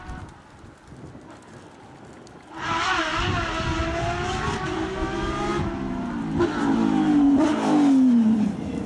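A Porsche 911 GT3 rally car's engine at racing speed: faint at first, then suddenly much louder about two and a half seconds in, revving hard with its pitch climbing and dropping through gear changes. Near the end the pitch falls sharply as the car brakes for a corner, then climbs again as it accelerates away.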